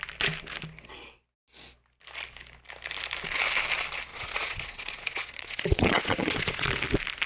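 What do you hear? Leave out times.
Plastic poly mailer bag crinkling and crackling as it is squeezed and worked against a face to tear it open.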